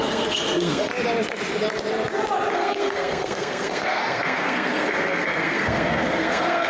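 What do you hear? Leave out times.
Celluloid-type table tennis balls clicking off bats and tables, with hits from several games at once, over background chatter of voices in a large sports hall.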